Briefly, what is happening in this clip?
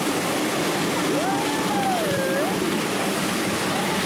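Miniature steam locomotive LNER 458 running along the track with a train of riders: a steady rushing noise of steam, wheels on rails and moving air. A few brief squeals glide up and down in pitch over it.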